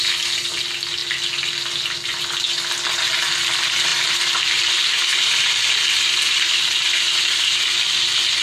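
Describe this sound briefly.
Slices of dalag (striped snakehead fish) sizzling steadily as they pan-fry in hot oil, with a faint steady hum underneath.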